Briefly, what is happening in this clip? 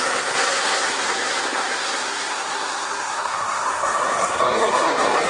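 Container and tank-container wagons of a long freight train rolling past close by: a loud, steady rolling noise of steel wheels on the rails.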